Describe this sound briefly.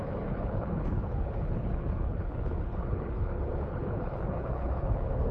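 Yamaha XMAX maxi-scooter's single-cylinder engine running steadily at riding speed, mixed with rushing wind and road noise.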